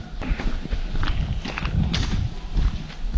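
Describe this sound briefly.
Footsteps on a stone-paved path, irregular knocks and scuffs.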